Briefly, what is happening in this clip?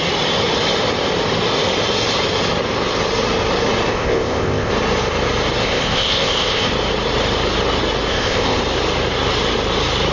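Airbus H135 helicopter's turbine engines and rotors running on the ground before lift-off: a steady, high turbine whine over a dense rushing noise.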